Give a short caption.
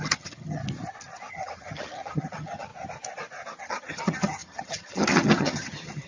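A large dog panting, with irregular scuffs and knocks as it paws at a car's open boot and is lifted in.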